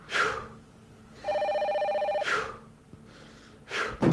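A telephone ringing once with a rapid trilling ring, about a second long, about one and a half seconds in. Short falling swishes come just before and after it, and a quick clatter of knocks near the end.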